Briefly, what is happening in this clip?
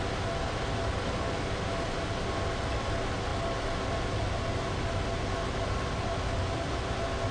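Gatwick airport people mover, a driverless rubber-tyred shuttle train, heard from inside the car while running along its guideway: a constant rumble with a steady multi-tone whine from the vehicle.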